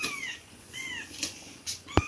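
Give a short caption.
Two-week-old kittens mewing while nursing.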